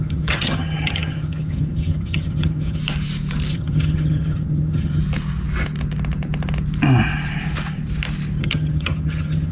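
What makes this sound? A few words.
hand tools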